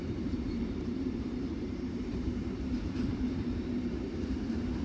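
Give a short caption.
Long freight train of container and tank wagons rolling past at steady speed, a continuous rumble of wheels on rail.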